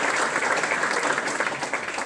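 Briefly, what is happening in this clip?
Audience applauding steadily.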